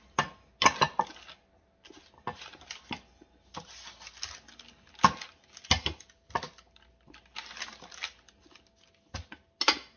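Rolling pin rolling out pie-crust dough on parchment paper: a string of irregular clicks and knocks from the pin, with a short rustle of the paper near the end.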